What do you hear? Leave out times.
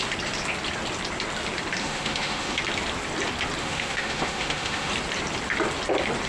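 Steady rain falling, with a few sharp knocks scattered through.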